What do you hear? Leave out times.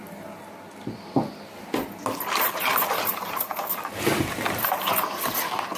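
Metal spoon stirring a wet dough batter in a stainless-steel mixing bowl, scraping and clinking against the steel. A couple of single clinks come first.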